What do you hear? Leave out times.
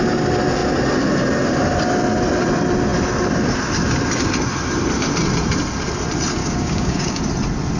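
Farm tractor engine running steadily as it pulls a Claas round baler along windrows of cut ryegrass, the baler's pickup and chamber working. The sound changes abruptly at several points between edited shots.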